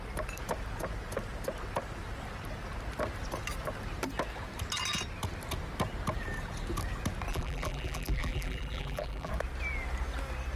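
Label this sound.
chopping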